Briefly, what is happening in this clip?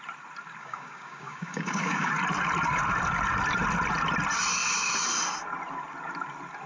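A scuba diver breathing through a regulator underwater.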